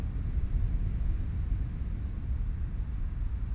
Taitung City, Taiwan - Sound of the waves
Sound of the waves Binaural recordings, Zoom H4n+ Soundman OKM II ( SoundMap2014016 -7)